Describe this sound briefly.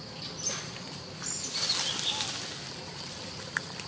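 Forest-floor ambience.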